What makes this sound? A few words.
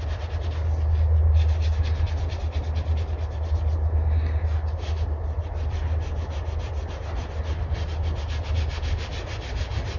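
rag rubbing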